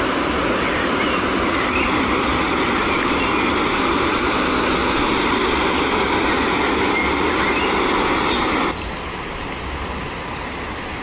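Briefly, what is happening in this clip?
Steady rush of water in a rocky stream.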